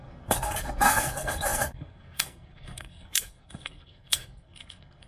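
A loud stretch of rustling handling noise, then dry twigs snapped by hand: sharp cracks about once a second, with smaller crackles between.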